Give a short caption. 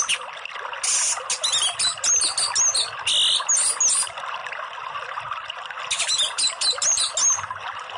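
Orange-headed thrush singing in repeated bursts of high, quickly varied phrases over a steady rush of flowing water.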